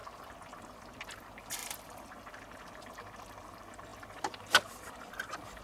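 Thick lecsó (pepper and tomato stew) being ladled from a steel pot and poured from a plastic measuring jug into a glass jar, a soft pouring and slopping. Two sharp knocks a little after four seconds in are the loudest sounds.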